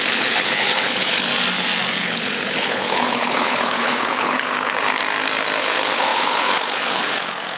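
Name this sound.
go-kart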